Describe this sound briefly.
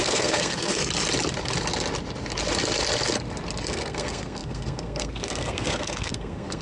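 Paper fast-food bag and burger wrapper crinkling and rustling as a hamburger is taken out and unwrapped.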